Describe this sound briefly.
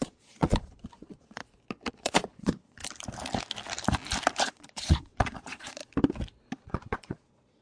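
Plastic shrink wrap and a cardboard trading-card hobby box being torn open and handled.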